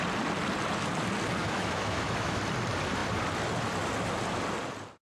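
Steady rush of running creek water, an even hiss with no breaks, that cuts off suddenly near the end.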